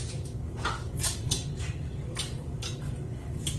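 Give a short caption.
Close-up eating sounds from a seafood boil: irregular wet clicks, smacks and crackles of chewing and handling saucy food, over a steady low hum.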